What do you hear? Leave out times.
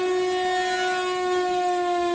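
Train horn sounding a series of long blasts.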